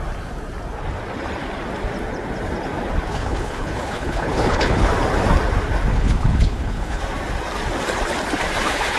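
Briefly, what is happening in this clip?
Sea waves on a rocky shore.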